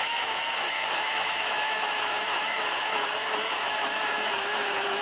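Chainsaw running at full speed, ripping lengthwise through a cedar log, its pitch wavering slightly under the load of the cut. Near the end the throttle is let off and the pitch starts to fall.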